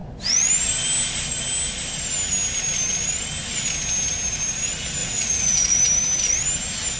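Corded pen-shaped handheld electric tool whining at a high pitch as it cleans a wet stone sculpture. The whine comes on about half a second in with a quick rise in pitch, wavers up and down, and cuts off just before the end.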